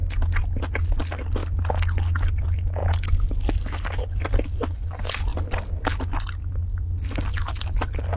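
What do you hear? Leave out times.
Close-up crunching and chewing of a crunchy food, many irregular sharp crunches one after another, over a steady low hum.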